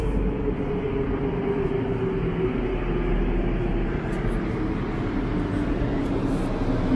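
Santiago Metro train approaching the platform through the tunnel: a steady rumble with a motor whine that slowly falls in pitch.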